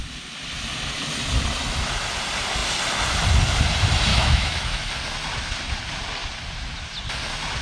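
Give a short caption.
Wind buffeting the microphone while moving down a ski slope.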